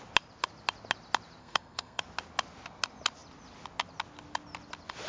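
Knife blade tapping on a hen's eggshell: a rapid, uneven series of about twenty light, sharp taps, about four a second with a short pause midway, chipping a small hole in the shell. A brief rustle near the end.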